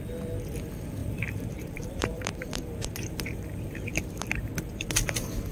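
Close handling noise: a scatter of sharp, irregular clicks and crackles, loudest a little over one and a half seconds in and again near the end.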